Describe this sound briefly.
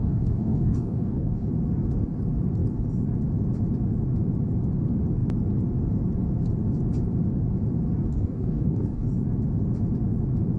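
Steady low roar inside the passenger cabin of an Airbus A350-900 in cruise: airflow and Rolls-Royce Trent XWB engine noise, even throughout.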